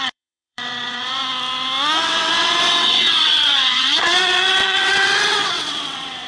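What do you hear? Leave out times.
Traxxas Revo 3.3's nitro two-stroke glow engine revving up and down as the RC truck drives.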